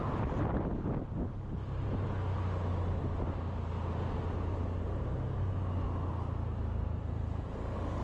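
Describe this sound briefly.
Honda scooter's engine running steadily under way, with road and wind noise and the traffic around it.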